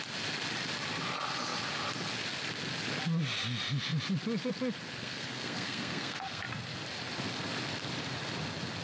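Wood campfire crackling with a few sharp clicks over a steady rushing noise. About three and a half seconds in, a man makes a quick run of five or six short voiced sounds, each rising in pitch, while eating.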